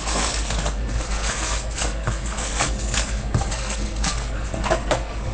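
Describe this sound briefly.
Cardboard hobby box and its foil card packs being handled.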